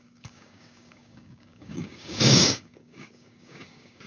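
Two people biting into and chewing cumin biscuits close to their microphones, mostly quiet with faint small clicks. About two and a half seconds in there is one louder burst of hissing noise, half a second long.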